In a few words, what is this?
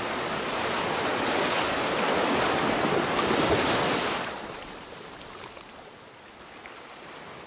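waves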